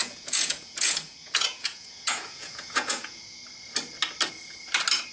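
Socket ratchet clicking in short rasping strokes, two or three a second, as the bottom bolts of a motorcycle foot-peg brace are snugged up.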